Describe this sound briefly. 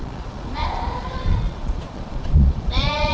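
Sheep bleating repeatedly.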